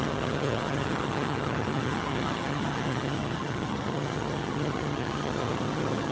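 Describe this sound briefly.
Steady rushing noise of wind on the microphone.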